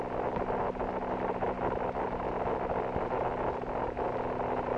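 Steady radio static on the spacecraft voice link: an even hiss with a low, constant hum beneath it.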